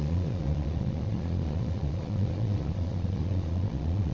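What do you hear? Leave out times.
Steady low rumble of a regional passenger train running at speed, heard from inside the carriage.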